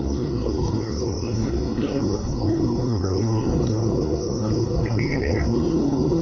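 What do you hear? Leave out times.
Steady high-pitched insect drone over a low background rumble.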